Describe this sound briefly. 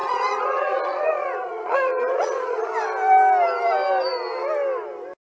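A pack of wolves howling together in chorus, many overlapping howls rising and falling in pitch.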